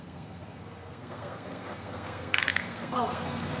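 Small scissors snipping sewing thread: a quick cluster of crisp clicks about two and a half seconds in, over a low steady hum.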